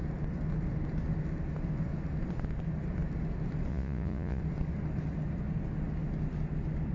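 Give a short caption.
Electric arc welding crackling and sputtering over a steady low machine hum.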